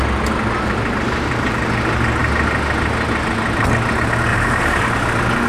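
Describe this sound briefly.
A car engine running steadily.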